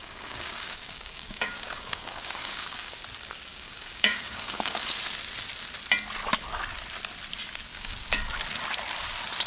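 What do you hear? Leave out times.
Halved quail sizzling in hot oil and butter in a cast-iron kazan, stirred with a metal spatula.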